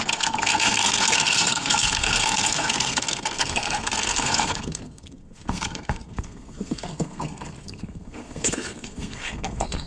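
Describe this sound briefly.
Domestic pigeons cooing in a loft, with handling noise.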